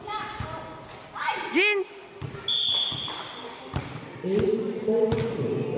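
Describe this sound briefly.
Volleyball being played on a concrete court: the ball is repeatedly struck and thuds on the floor amid shoes and movement, with players calling out and shouting over it.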